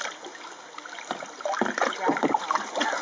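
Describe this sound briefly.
Canoe being paddled: paddle blades dipping and splashing in calm water.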